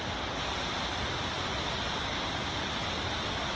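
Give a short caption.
Water pouring over a low concrete dam, making a steady, even rushing noise.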